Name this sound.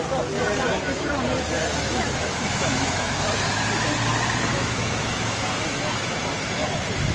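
car traffic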